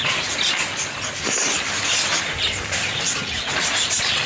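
Plastic tarpaulin rustling and crackling as it is lifted and pulled, with one louder crackle about one and a half seconds in; bird chirps mixed in.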